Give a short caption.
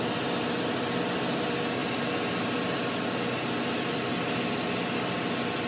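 Steady drone of running ship's engine-room machinery, with a fast fine pulsing and no breaks.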